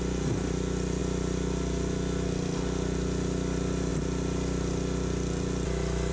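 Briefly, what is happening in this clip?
Small gas engine of a hydraulic log splitter running steadily throughout, its note shifting a few times as the splitter works.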